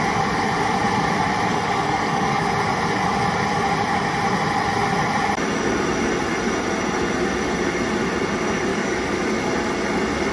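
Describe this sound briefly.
Steam-bending rig for timber bow rails running: a steady rushing hiss of steam and burner.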